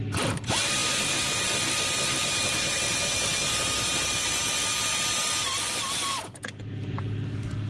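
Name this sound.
air ratchet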